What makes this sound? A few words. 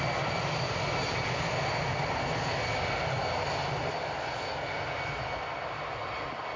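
jet engine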